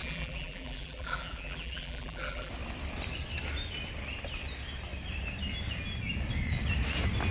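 Small birds chirping in woodland over a low, steady rumble. Near the end a mountain bike rolls past close by, the sound of its tyres on the dirt trail growing louder, with a few sharp clicks.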